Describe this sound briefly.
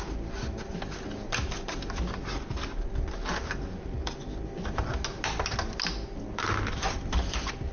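Irregular small clicks, taps and scrapes of hand tools on hard plastic as a GM truck instrument cluster is dismantled by hand, its gauge needles being pried off.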